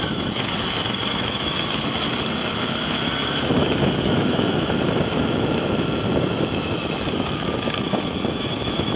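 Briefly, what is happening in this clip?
Motorcycle engine running at road speed with wind noise over it.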